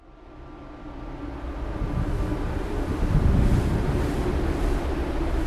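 Steady low industrial rumble with a faint hum, fading in from silence over the first two seconds: factory ambience.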